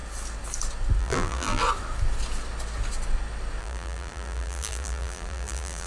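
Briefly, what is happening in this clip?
A trading card being put into a plastic sleeve and a hard plastic card holder: faint plastic rustling, sliding and small clicks.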